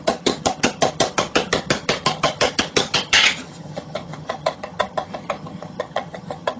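Spice shaker of smoked paprika being shaken over a bowl of raw meat: a fast, even tapping of about eight shakes a second, with a short hiss about three seconds in, then quieter, slower tapping.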